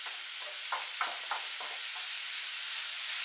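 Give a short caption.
Steady sizzle of food frying in hot oil, with a wooden spoon clacking and scraping against the pans as ground beef is broken up and zucchini noodles are stirred.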